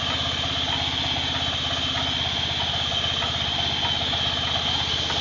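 An engine running steadily with an even, rapid low pulse, under a steady high-pitched whine.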